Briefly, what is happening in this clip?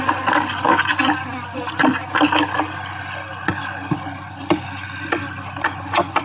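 Barn owl chicks moving about in their tree-hollow nest.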